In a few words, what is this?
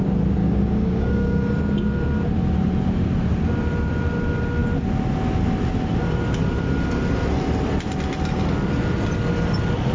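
crossing alarm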